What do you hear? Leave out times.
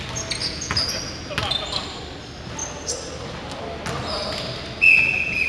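Basketball game in a gym: the ball bouncing on the hardwood court, with players' voices calling out.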